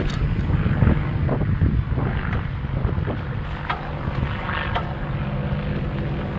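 A steady engine drone with wind buffeting the microphone, and a few sharp knocks scattered through it.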